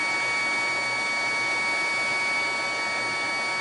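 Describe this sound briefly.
A small electric motor whirring steadily, with several steady high whining tones on top and no pauses.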